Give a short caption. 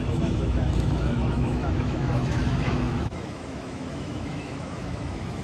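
Outdoor city ambience: a steady low traffic rumble with faint voices in the background.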